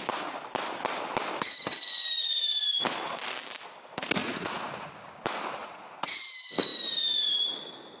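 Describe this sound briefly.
Dominator Mighty Minis consumer firework cakes firing.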